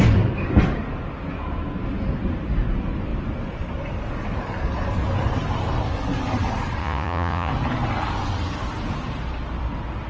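Street traffic: cars driving past on a wet, slushy road, engine rumble with tyre hiss that swells and fades in the middle. Two sharp knocks near the start.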